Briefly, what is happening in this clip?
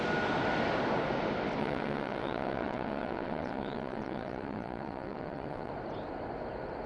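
Jet engine noise of an Airbus A320neo airliner passing close on approach.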